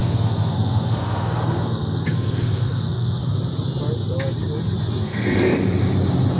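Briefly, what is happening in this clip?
Road traffic, cars and pickup trucks, driving past one after another, heard through the windshield from inside a stopped car.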